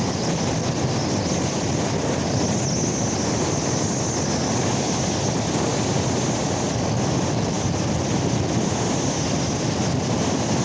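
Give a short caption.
Yamaha motorcycle ridden at road speed: a steady rush of wind over the microphone mixed with the engine running underneath.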